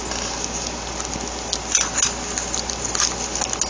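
A few light clicks and rustles of small objects shifting in a bag as a Chihuahua noses through it. The sharpest come about two seconds in and in a cluster near the end.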